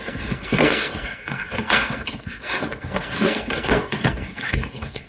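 Cardboard packaging being handled and opened: rubbing and scraping of the box with a few sharp knocks, the loudest about two seconds in.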